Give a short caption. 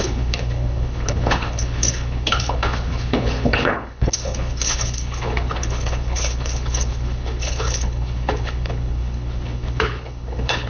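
Irregular clicks and light metallic clinks as wire connectors and small parts inside a Saeco Magic Deluxe espresso machine are handled and unplugged to take out the boiler, over a steady low hum.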